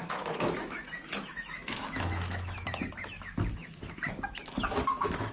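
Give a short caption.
Chickens clucking inside a wire dog crate, many short calls overlapping, with the crate's wire rattling as it is lifted and carried.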